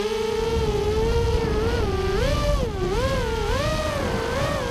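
FPV racing quadcopter's four brushless motors (RotorGeek 2204 2300kv on a Shrike 185 frame) whining in flight, heard through its onboard GoPro. The pitch holds fairly steady at first, then swings up and down again and again as the throttle changes through the turns, over a low rush of noise.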